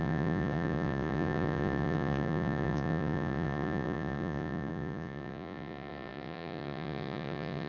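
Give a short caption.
Cabin noise of an Airbus A320 in flight, heard from a window seat beside the wing: its IAE V2527 turbofan engines and the airflow give a steady drone with a low, even hum.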